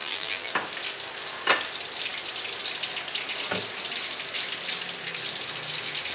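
Small battered mairo fish deep-frying in hot oil in an aluminium wok, a steady sizzling crackle as they fry toward golden brown. A few light knocks sound over it, the loudest about one and a half seconds in.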